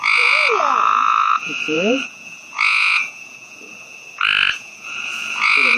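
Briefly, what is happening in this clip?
A male gray treefrog giving its advertisement call.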